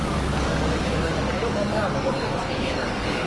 Osaka, Nipponbashi district - watch vendor
a guy selling watches of a table on the street singing his sales pitch. unfortunately for the recording he caught the attention of a customer.
泉北郡 (Senboku District), 近畿 (Kinki Region), 日本 (Japan), 31 March 2013, 12:54